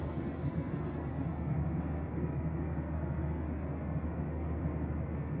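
Steady in-flight cabin noise of a Boeing 737 airliner: a low, even rumble of its jet engines and airflow past the fuselage, with a faint steady hum.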